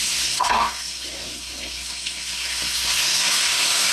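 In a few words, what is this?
frying food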